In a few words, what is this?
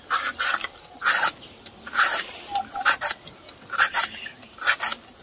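knife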